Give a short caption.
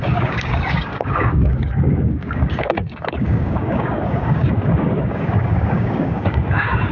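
Strong wind buffeting the microphone with a heavy low rumble, over the rush and splash of a rough sea around an outrigger boat.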